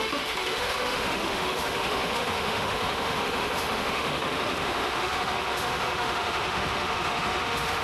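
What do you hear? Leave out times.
Old John Deere farm tractor's engine running steadily with a fast, even chugging as the tractor creeps forward under load.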